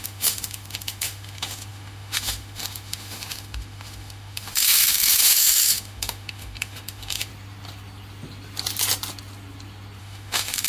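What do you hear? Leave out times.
Small plastic candy bags crinkling and being torn open, and tiny candy beads poured with a rattling rush into the compartments of a plastic toy vending-machine candy dispenser.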